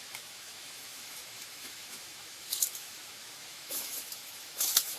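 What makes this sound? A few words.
leaves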